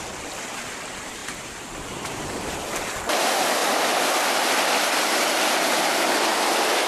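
Surf breaking and washing over a pebble beach, a steady rush of water. For the first three seconds wind rumbles on the microphone under it; then the rush of surf suddenly becomes louder and fuller and stays steady.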